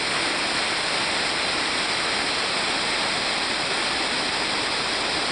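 Small waterfall cascading in thin streams over stepped rock ledges, a steady, even rush of falling water.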